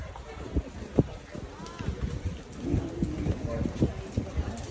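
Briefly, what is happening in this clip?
Horses loping around a dirt show arena.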